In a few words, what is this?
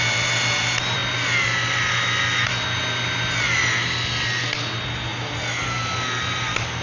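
expansion tool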